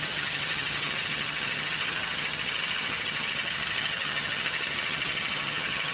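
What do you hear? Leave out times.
Three-wheeler autorickshaw engine running, a loud, steady engine drone throughout.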